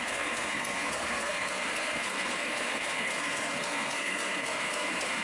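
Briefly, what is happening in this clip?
5-inch gauge live steam BR Standard Class 4 tank locomotive running fast on a rolling road: a rapid, even clatter of exhaust beats, valve gear and rollers. Over it is a steady hiss of steam from the cylinder drains, which are slow to close because oil in the cylinders makes them stick.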